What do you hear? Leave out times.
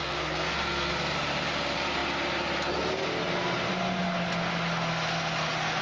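John Deere tractor's diesel engine running steadily under load as it pulls a digging blade through dry soil, a constant low engine hum.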